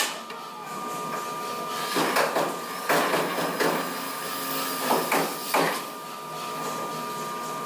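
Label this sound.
power driver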